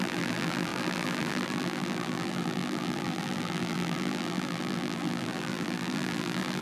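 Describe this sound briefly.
Steady rush of air and rumble inside the cockpit of an SZD-50-3 Puchacz two-seat glider during its aerotow take-off and climb behind the tow plane.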